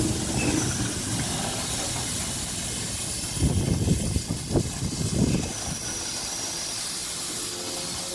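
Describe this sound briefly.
BR Standard Class 4MT 4-6-0 steam locomotive No. 75078 running light past close by, hissing steam.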